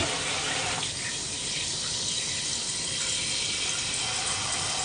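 Kitchen tap running, filling a stainless steel saucepan with water to boil chicken breast: a steady rush of water.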